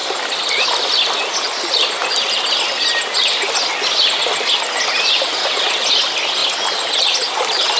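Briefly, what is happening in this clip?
Several songbirds chirping and singing over one another, a dense, constant twittering of short high notes and trills, over a steady background rush.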